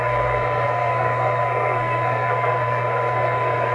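Binatone 5-star CB radio's speaker giving steady receiver hiss with a faint steady test tone through it from the signal generator. The receiver is on a very weak signal, about 0.3 microvolt, during receive sensitivity alignment. A low hum runs underneath.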